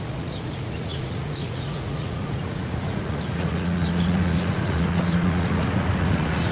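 Small birds chirping in short high calls over a low steady hum, all growing a little louder toward the end.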